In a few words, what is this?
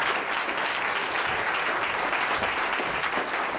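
audience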